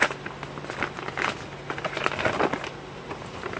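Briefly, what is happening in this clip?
Plastic bag and paper crinkling and rustling in short, irregular crackles as they are handled.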